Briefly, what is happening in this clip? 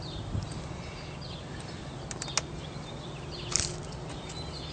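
Handling noise from a clear plastic motorcycle windscreen being pressed onto its rubber mounts by hand.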